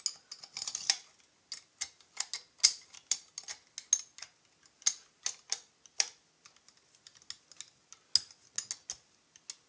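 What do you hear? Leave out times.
Irregular light metallic clicks and taps of chainsaw cylinder base screws being turned down by hand as fingers work around the cylinder.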